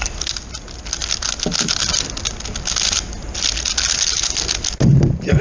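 A MoYu Weilong WRM 3x3 speed cube being turned very fast through a speed solve, a rapid run of plastic clicks and rattles from the layer turns. A thud about four and a half seconds in as the solve ends, with the cube set down and the hands slapping the timer.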